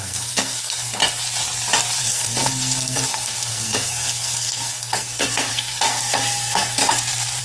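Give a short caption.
Sliced onions frying in a stainless steel saucepan with a steady sizzle.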